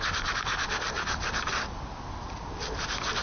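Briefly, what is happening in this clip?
Small stiff-bristled hand brush scrubbed quickly back and forth over a freshly dug lump of lead to clear the soil off it. Two bouts of fast scratchy strokes.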